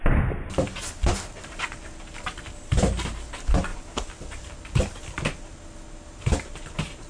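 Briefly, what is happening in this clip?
Irregular thumps and taps as a Welsh corgi jumps at a balloon: paws landing on a wooden floor and the balloon being knocked about.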